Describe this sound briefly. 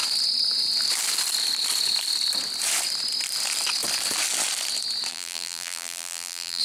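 Night insects chirring in a steady, high continuous trill.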